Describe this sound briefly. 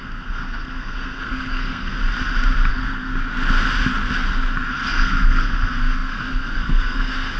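Skis sliding over packed snow, with wind buffeting the camera's microphone.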